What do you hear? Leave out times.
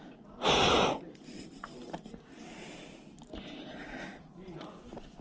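A rock climber's hard breathing while climbing.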